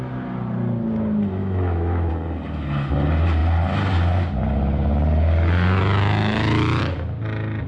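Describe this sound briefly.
Rally car's engine revving hard on a gravel stage, its pitch climbing and dropping again and again with gear changes and throttle, loudest as the car comes through the corner.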